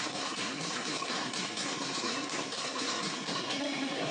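Tahitian drum ensemble beating a fast, steady rhythm of sharp strikes, about four to five a second, the drumming that drives a Tahitian hip-shaking group dance.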